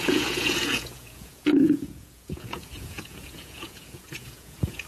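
Water pouring from a jug into a plastic container of hydrogel polymer granules, a steady splashing hiss that stops about a second in. A short thump follows, then faint wet squishing and clicking as a hand works through the swelling gel.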